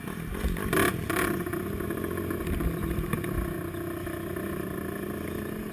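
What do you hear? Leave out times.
Honda TRX450R's single-cylinder four-stroke engine revving up and down with the throttle as the quad races a dirt flat track, heard from on board.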